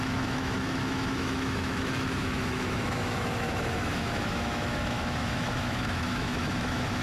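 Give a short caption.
Car driving: steady road noise with an engine hum whose pitch drifts slowly up and down.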